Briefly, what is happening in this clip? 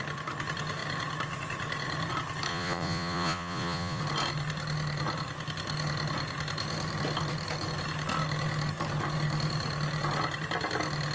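Electric hand mixer running steadily, its twin beaters whipping chilled cream in a glass dish, with scattered light clicks.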